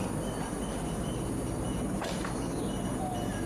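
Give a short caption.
A steady high-pitched insect chorus of crickets or cicadas.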